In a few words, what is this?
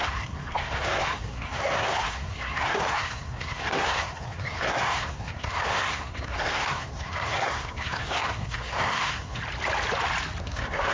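water splashing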